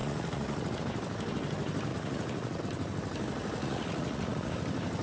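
Engine of a bangka outrigger boat running steadily under way, with a fast, even pulse.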